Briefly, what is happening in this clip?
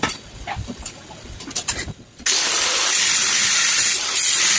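Handheld angle grinder with a cut-off disc cutting through 1-inch hollow steel tube with a 2.5 mm wall.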